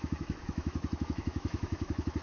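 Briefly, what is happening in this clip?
Single-cylinder dirt bike engine idling in neutral while the bike coasts downhill over a rough dirt trail, with knocks and rattles from the bumpy ground.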